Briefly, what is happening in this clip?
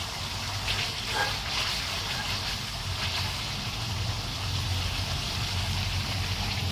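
Lemongrass-coated pork cutlets sizzling and crackling steadily in hot oil in a steel pan, with stirring.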